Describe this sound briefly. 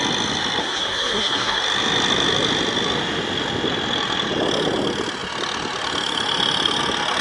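Kubota tractor's diesel engine running steadily under load while pulling a disc plough through the soil.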